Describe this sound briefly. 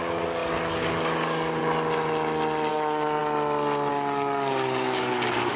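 Single-engine propeller aerobatic plane flying a display routine, its engine and propeller drone sliding slowly up and down in pitch as it manoeuvres.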